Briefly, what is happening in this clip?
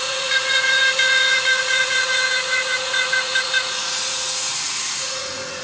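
Podiatry rotary nail drill running with a steady high motor whine while its burr grinds down thickened toenails.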